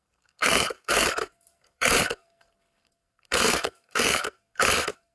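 Airsoft rifle firing six short full-auto bursts, in two groups of three, loud and close.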